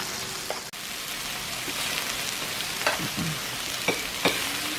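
Meat sizzling on a Lao barbecue (daht seen) tabletop grill: a steady hiss of frying, with a few sharp clicks in the second half.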